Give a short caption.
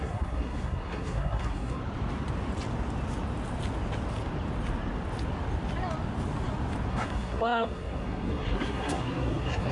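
Outdoor urban ambience while walking: a steady low rumble, like distant traffic.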